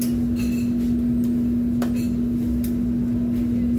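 Steady hum of commercial kitchen machinery: one unchanging tone over a low rumble, with a few light clicks and knocks from food prep at the counter.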